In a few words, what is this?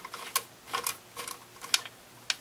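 rifle stock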